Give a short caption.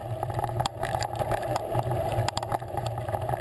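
Steady rushing and rattling noise of a mountain bike riding along a dirt singletrack, picked up by a camera mounted on the bike.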